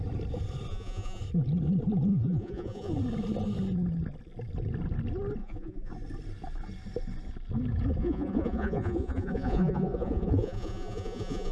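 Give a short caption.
Scuba diver breathing through a regulator underwater: a continuous low rumble of bubbling.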